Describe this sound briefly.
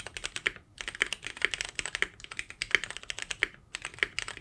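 Continuous typing on a Nuxros RE65 prototype mechanical keyboard with Cherry MX Hyperglide Brown tactile switches on an FR4 plate, DCS-profile keycaps and foam in the case: a dense stream of key clicks, with a few brief pauses.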